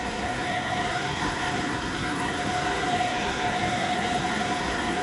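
Xiaomi Mijia dust mite vacuum cleaner running steadily at its only speed as it is drawn over a fabric cushion: a steady rush of air with a constant whine.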